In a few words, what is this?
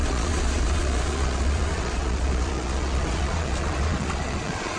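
SUV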